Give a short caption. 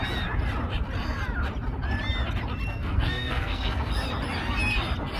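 A large flock of gulls calling continuously, many short calls overlapping one another, over a steady low rumble.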